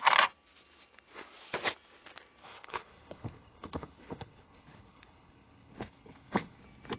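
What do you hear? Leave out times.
Irregular clicks and clunks of a Toyota Corolla's floor gear shifter assembly being worked by hand, plastic and metal parts knocking.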